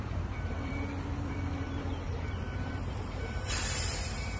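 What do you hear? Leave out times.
Dump truck's diesel engine running under a reversing beeper that beeps steadily at two alternating pitches.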